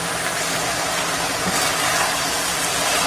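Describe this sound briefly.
Minced meat and soaked chana dal sizzling steadily in a pan as the last of their cooking water cooks off.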